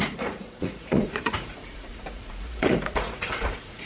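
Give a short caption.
A series of scattered knocks and thuds, about eight in all, as paper cartons of half-and-half, oat milk and chai concentrate are taken from the refrigerator and set down on a counter, and the refrigerator door is closed.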